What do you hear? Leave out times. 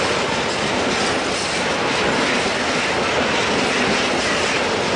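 Freight train of loaded covered hopper wagons rolling past at close range: a steady rumble with wheels clattering over the rail joints.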